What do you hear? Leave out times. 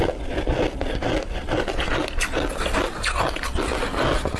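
Shaved ice crunched and chewed in big mouthfuls: a dense, continuous run of loud, rapid crunches.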